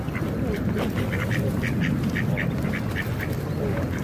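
Ducks quacking, a quick series of short calls repeated about three times a second through the middle, over a steady low outdoor background.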